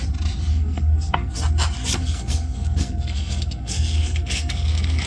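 Comic book pages being handled and turned: soft paper rustles and a few light clicks over a steady low hum.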